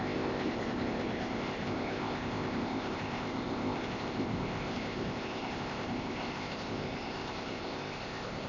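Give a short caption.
Container freight train hauled by a JR Freight EF210 electric locomotive running through a station at speed. The loud, steady rumble and clatter of wheels on rail carries on as the locomotive and a long line of container flatcars pass.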